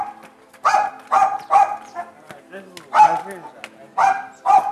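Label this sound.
dog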